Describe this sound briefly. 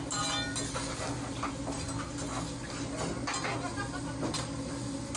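Metal spatula and knife clanking and scraping on a teppanyaki griddle as vegetables are chopped and tossed.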